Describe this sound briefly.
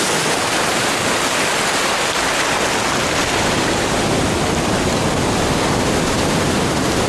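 Recorded ocean waves in a continuous wash of surf that swells and eases slowly.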